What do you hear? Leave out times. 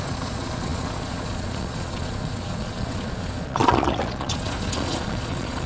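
Water poured in a steady stream from a large plastic bottle into a plastic measuring jug of solution, topping it up to a litre.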